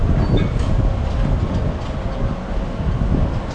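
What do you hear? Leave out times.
City street ambience: a steady low rumble with an even background hiss and no distinct events.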